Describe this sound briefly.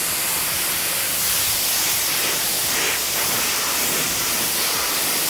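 Pressure-washer wand spraying water onto a car's paintwork, rinsing off snow-foam pre-wash.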